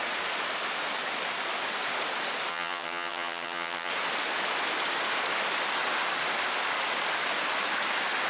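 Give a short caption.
Creek water rushing over shallow rapids.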